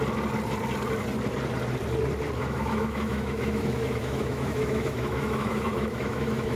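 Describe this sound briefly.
Boat motor running steadily at low speed, with a wavering hum and wind and water noise.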